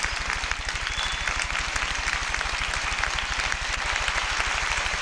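Audience applauding: a dense, even patter of clapping, over a steady low electrical buzz.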